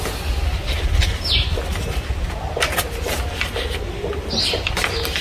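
Pages of a thick handmade paper journal being turned and handled: faint, scattered rustles and light taps of paper.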